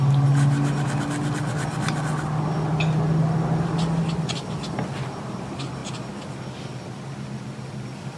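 An eyeshadow brush scratching in a pressed-powder eyeshadow pan and brushing over skin. There is a rapid fine scratching for the first couple of seconds, then scattered soft ticks, over a low steady hum that stops about halfway through.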